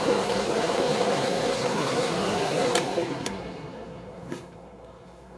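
A small electric blower motor, of the hair-dryer kind, running with a steady hiss and hum, then switched off with a click about two and a half seconds in and winding down over the next couple of seconds.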